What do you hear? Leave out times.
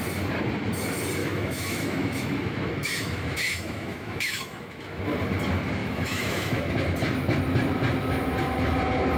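Empty freight train of hopper cars rolling past close by: a steady rumble of steel wheels on rail, with scattered clacks as the wheels cross rail joints.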